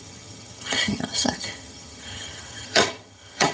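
Two sharp knocks about three seconds in, half a second apart, the loudest sounds here; shortly before them, a brief soft voice about a second in.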